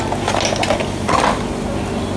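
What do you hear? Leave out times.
Liquid poured from a bottle into a glass tumbler, trickling and splashing as it fills.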